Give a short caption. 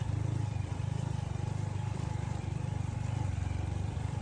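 Small motorcycle engine running steadily, heard up close from the bike while riding.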